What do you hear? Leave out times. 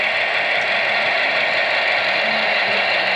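Model EMD F7A diesel locomotive running with its onboard sound: a low diesel engine rumble under the steady rushing rattle of wheels on the track.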